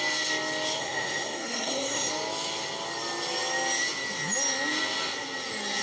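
Heavy diesel machinery working: a Kawasaki 90ZV wheel loader and a grab-bucket crane, the engine note rising and falling as they work, with a steady high whine above it.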